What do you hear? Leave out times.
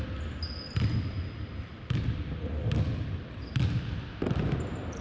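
A basketball bouncing on a hardwood gym floor in irregular thumps during play, with a couple of brief high sneaker squeaks in between.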